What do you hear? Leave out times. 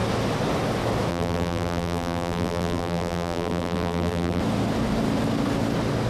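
Rough surf and wind noise with the steady low hum of a large sportfishing boat's inboard engines as it runs through choppy, breaking waves.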